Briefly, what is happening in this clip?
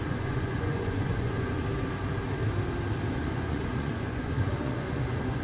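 Water boiling in a stainless-steel saucepan on a gas burner, a steady rumbling bubble as tapioca pearls are cooked.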